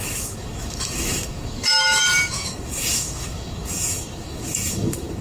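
Broom sweeping the ground in strokes about once a second, each a short soft hiss. A little over one and a half seconds in, a single ringing clang, the loudest sound, dies away within about half a second.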